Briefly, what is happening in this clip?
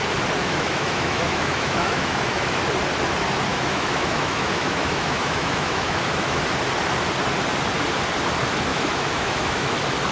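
Small stream cascading over rocks, a steady, even rush of water.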